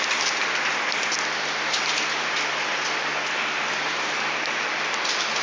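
Newspaper rustling and crinkling under several six-week-old puppies moving about on it, a steady hiss with scattered light clicks.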